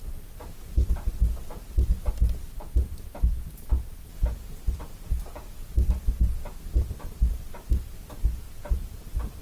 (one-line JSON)
{"title": "Croft House Museum, Boddam, Dunrossness, Shetland Islands, UK - Rocking an old wooden crib in front of a peat fire", "date": "2013-08-01 11:00:00", "description": "Listening to oral histories from Shetland I was struck by one woman's account of how it had been her job as a young girl to rock her siblings in the crib when they were babies, and how she had made this boring task more interesting by knitting socks at the same time. I was interested in hearing for myself the domestic sound of the rhythms of such a crib, because its rhythm would have been part of the sonic world which this knitter inhabited while she knitted. Staff at the Shetland Museum told me the best place to record the crib would be at the Croft House Museum, as this low building with lack of electricity and open peat fire would most closely resemble the type of dwelling to which the woman speaking about the past was probably referring. In The Croft House Museum I also discovered the sound of a large clock on the mantelshelf; apparently this type of clock was very fashionable in Shetland at one time.", "latitude": "59.91", "longitude": "-1.29", "altitude": "29", "timezone": "Europe/London"}